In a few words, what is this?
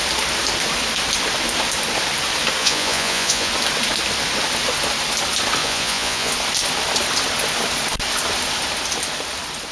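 rain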